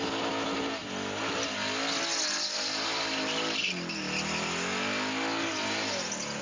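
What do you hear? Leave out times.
Holden VH Commodore V8 doing a burnout: the engine held high and revved up and down again and again, over the screech of the rear tyres spinning against the track.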